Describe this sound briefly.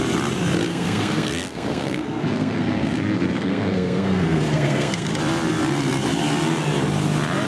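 Motocross dirt bikes racing, their engines revving up and falling back again and again without a break as the riders accelerate and shift.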